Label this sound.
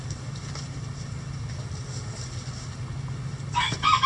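rooster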